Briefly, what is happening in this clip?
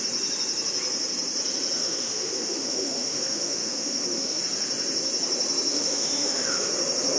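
Distant jet noise from a climbing Embraer regional jet.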